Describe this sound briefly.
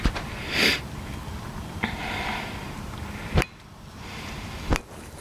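Short breathy sniffs and about five sharp clicks, spread out, while a feral cat crunches dry kibble on the doormat.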